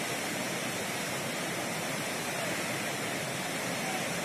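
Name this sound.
floodwater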